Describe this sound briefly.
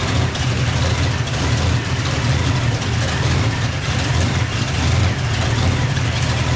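Radial engine running steadily on a test stand, with a deep, even low rumble.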